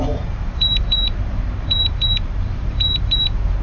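DJI Mini 2 remote controller beeping during Return to Home: short high double beeps, about one pair a second, over a low steady hum.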